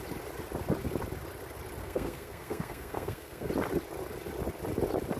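Wind buffeting the microphone of a camera on a moving bicycle: an uneven rumble with irregular gusts, mixed with road noise from the ride.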